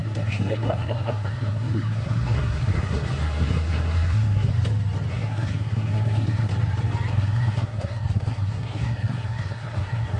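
A vehicle's engine runs with a steady low rumble while riding along, with faint voices near the start.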